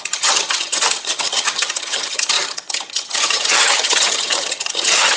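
Clear plastic bag crinkling as it is handled in the hands, a close, dense crackle with louder bursts about half a second in, just before four seconds and past five seconds.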